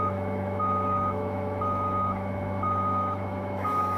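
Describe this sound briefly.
Loader tractor's diesel engine running steadily as it drives.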